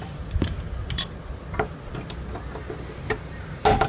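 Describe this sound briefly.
Scattered small metallic clicks and clinks of slip-joint pliers working the metal clip that holds the ABS sensor line to the fork leg, squeezing it shut.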